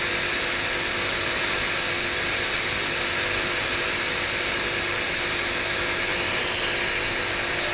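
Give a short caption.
Hot-air nozzle of a Blackjack BK6000 rework station blowing a steady hiss of hot air onto iPhone logic-board pads, reflowing fresh leaded solder into small bumps.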